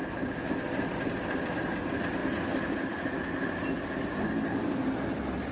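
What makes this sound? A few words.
diesel locomotive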